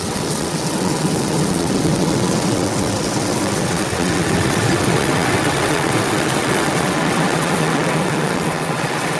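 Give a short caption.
Automatic car wash heard from inside the car.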